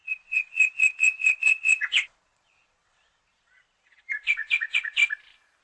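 A bird singing two quick phrases of repeated chirps. The first is about ten notes at around five a second, ending in a downward slur. The second, shorter phrase comes about two seconds later.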